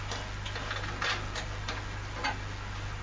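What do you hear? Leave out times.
Scattered light clicks and taps, about six at irregular spacing, from hands handling cables and coolant tubing inside a PC case, over a low steady hum.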